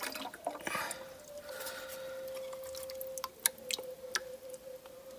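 Water scooped from a betta fish tank with a clear plastic container: faint clicks and knocks of the plastic against the tank, with a steady faint tone starting about a second in.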